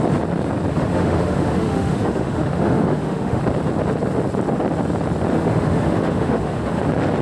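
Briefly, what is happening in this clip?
Wind rushing over the microphone of a phone carried on a moving motorcycle, with the low hum of the engine running steadily underneath.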